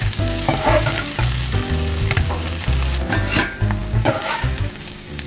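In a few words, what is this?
frying pan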